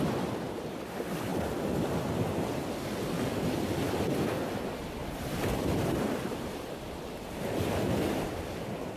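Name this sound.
wind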